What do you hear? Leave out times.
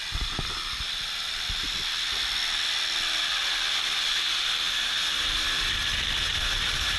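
Pilatus Porter turboprop running on the ground with its propeller turning: a steady high whine over a low rumble.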